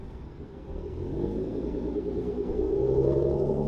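A 2015 Infiniti Q50's engine accelerating as the car drives off. The engine note climbs and grows louder from about half a second in.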